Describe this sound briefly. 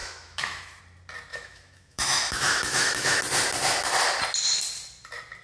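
A small sledge hammer beats on a steel cold chisel, chipping travertine tile off a concrete subfloor.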